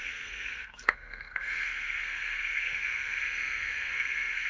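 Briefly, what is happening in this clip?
Vape draw through a rebuildable atomizer's 3 mm air pin while the coil fires.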